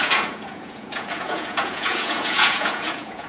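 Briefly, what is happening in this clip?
Wooden paddle stirring acorns in a watery clay slurry in a copper cauldron over the fire: liquid sloshing in surges, with a few short pauses.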